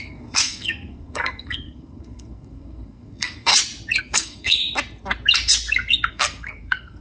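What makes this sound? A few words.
budgerigar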